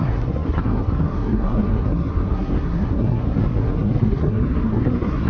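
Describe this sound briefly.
Wind buffeting the microphone over the steady rumble of a car driving along a paved road.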